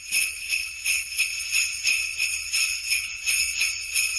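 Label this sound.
sleigh bells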